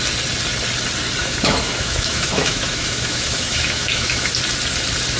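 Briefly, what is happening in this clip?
Eggplant cubes frying in shallow oil in a small cast-iron skillet: a faint, steady sizzle, with a few soft taps as wooden chopsticks turn the pieces.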